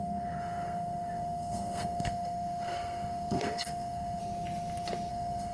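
ED1000 frequency-shift telex signal from the PC sound card, holding a steady tone of about 700 Hz with no shifts, so no characters are being sent. A few sharp clicks sound over it, the loudest about halfway through.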